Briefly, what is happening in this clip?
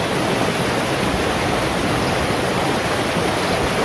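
A shallow, rocky stream flowing fast over and between stones, a steady, unbroken rush of water.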